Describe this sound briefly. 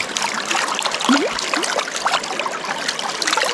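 River water running and rippling around the wading angler's legs, with small, irregular splashes from a hooked trout thrashing at the surface.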